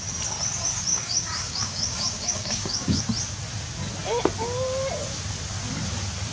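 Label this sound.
bird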